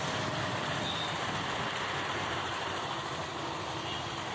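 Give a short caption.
VST power tiller's single-cylinder diesel engine running steadily while the tiller is driven under way.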